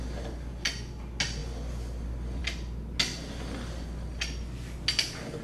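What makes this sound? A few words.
rolling pin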